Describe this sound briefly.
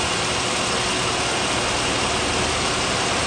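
Subaru Legacy 3.0R's EZ30 3.0-litre flat-six idling.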